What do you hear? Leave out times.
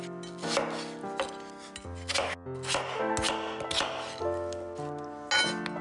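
Chef's knife cutting peeled potatoes into cubes on a wooden cutting board.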